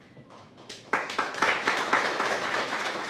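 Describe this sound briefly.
Audience applauding.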